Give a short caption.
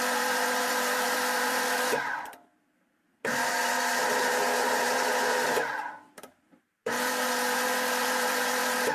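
Paulimot PM2500 benchtop metal lathe running in short bursts while single-point threading a steel bolt.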